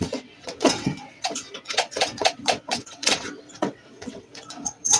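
Irregular light clicks and taps from a small tool and fingers working the wires and fuse terminals inside an opened rice cooker base, with one louder knock near the end.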